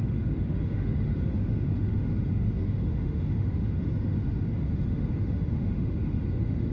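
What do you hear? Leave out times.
Steady in-cabin roar of a Boeing 737-800 on approach with flaps extended: deep engine and airflow rumble from its CFM56-7B turbofans, with faint steady whining tones above it.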